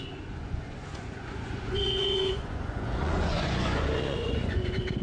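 Road noise with a short vehicle-horn toot about two seconds in, then a motorcycle engine running near the end with an even, fast pulse.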